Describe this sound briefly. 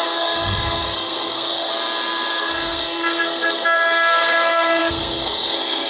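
DeWalt router running steadily with its bit cutting wood while the J-slot of a yarn bowl is routed in a jig.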